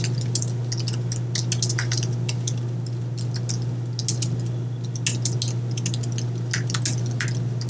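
Typing on a computer keyboard: irregular key clicks with short pauses between bursts, over a steady low hum.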